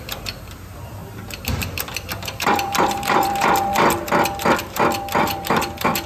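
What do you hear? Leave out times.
Hydraulic shop press forcing a gear and bearing off a Subaru 4EAT transmission top shaft.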